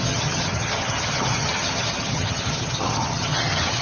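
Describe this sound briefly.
Chicken pieces sizzling on the wire rack of an electric grill, a steady hiss, with a few light clicks as a metal spatula knocks against the rack while turning the pieces.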